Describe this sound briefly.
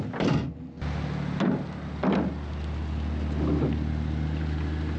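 A car battery and quart bottles of motor oil set down on a plastic pickup-truck bed liner.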